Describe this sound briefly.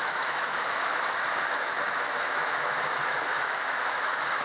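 Several Lionel O-gauge electric toy trains running at once on three-rail metal track: a steady, even whir and rattle of motors and wheels.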